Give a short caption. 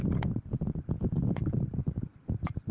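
Knife slicing a cucumber held in the hand over a steel plate.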